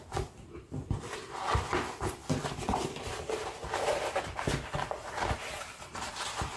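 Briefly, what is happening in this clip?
Rustling and crackling of a rolled diamond-painting canvas and its plastic protective film as it is unrolled and smoothed flat by hand.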